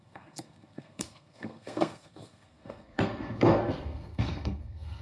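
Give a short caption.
Scattered sharp clicks and taps of hand tools working a leather belt.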